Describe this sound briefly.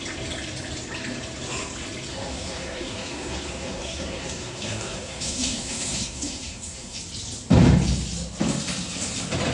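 Kitchen tap running into a sink with washing-up sounds.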